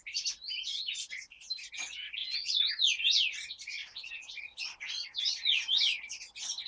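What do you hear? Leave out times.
Forest birds singing in a morning chorus: many voices overlapping in a dense stream of quick chirps and warbled phrases, with a couple of short lulls.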